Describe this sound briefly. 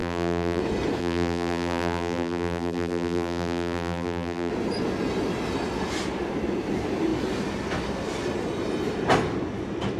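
Loaded grain hopper wagons rolling past on the rails.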